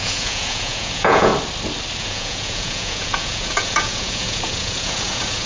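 Diced carrot, parsnip and onion sizzling steadily in a hot pan as they brown and caramelise, with a few light clicks a little past halfway.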